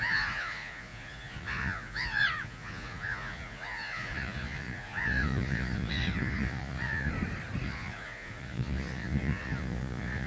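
A faint chorus of birds calling: many short overlapping calls, with a low rumble joining in from about five seconds in.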